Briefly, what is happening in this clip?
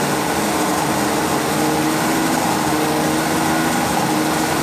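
BMW E30 inline-six with individual throttle bodies starting up.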